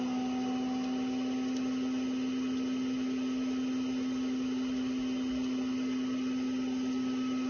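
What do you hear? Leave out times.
Magic Bullet Mini Juicer MBJ50100AK, a small centrifugal juicer, running with a steady motor hum.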